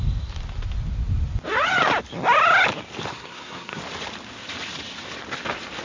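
Wind buffeting the microphone, then two short animal calls, each rising and falling in pitch, about one and a half and two and a half seconds in. Afterwards, light rustling and handling of tent fabric.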